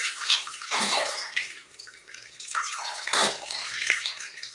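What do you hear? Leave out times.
Bath water scooped and poured from a plastic baby rinse cup over a newborn's head, splashing and trickling back into the tub.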